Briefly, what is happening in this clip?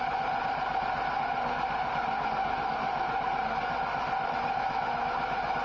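Hose-fed handheld air tool running steadily at high speed on the car body's spring seat, a continuous even whine with no pauses.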